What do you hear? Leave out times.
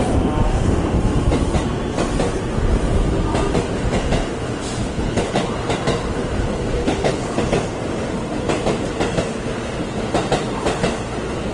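JR West electric commuter train pulling out of a station platform.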